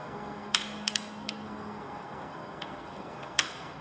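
Click-type ratcheting torque wrench, set to 20 ft-lb, tightening the cam gear bolts of a timing set. A few sharp metallic clicks: one about three-quarters of a second in, a quick pair just after a second, and another near the end.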